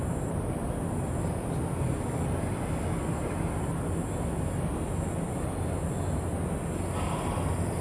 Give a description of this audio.
under the railroad tracks, Next to a pig farm, Traffic Sound, Train traveling through, Zoom H2n MS +XY